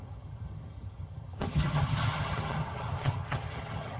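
Aerial fireworks: one loud sharp bang about one and a half seconds in, with a rolling noisy tail after it, then two more sharp bangs in quick succession a little later.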